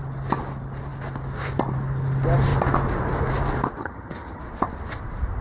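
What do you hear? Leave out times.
Tennis rally on a clay court.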